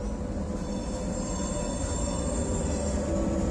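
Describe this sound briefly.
Moroccan Z2M double-deck electric multiple unit approaching and passing close by, its rumble growing steadily louder, with a steady high whine and squeal over it.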